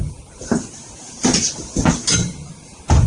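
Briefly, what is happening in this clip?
Irregular knocks and clattering: a series of sharp bangs spaced unevenly.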